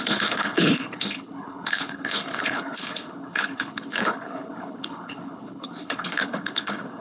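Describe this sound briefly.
Plastic LEGO bricks clicking and clattering as they are handled, picked through and pressed onto a baseplate.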